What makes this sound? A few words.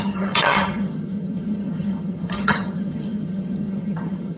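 glass bowl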